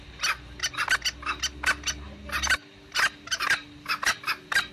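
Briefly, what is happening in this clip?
Green junglefowl calls played as a hunting lure.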